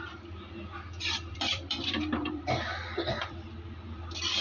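Utensil clinking and scraping against a serving dish: a few sharp clinks about one and a half seconds in and a few more near the end.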